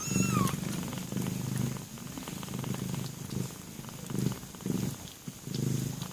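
Bengal cat purring faintly, in low pulses about a second long, with one short high kitten mew just after the start.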